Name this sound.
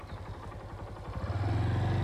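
engine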